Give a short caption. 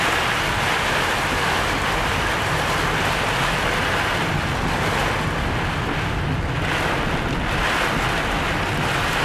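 Wind-driven heavy rain and gusting storm wind battering a car, heard from inside the cabin: a steady, loud rush of noise. The winds come from a severe thunderstorm with a tornado forming nearby.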